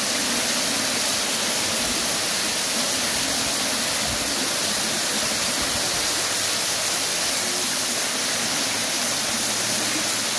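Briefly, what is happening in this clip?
Steady rushing, hissing noise that holds an even level throughout.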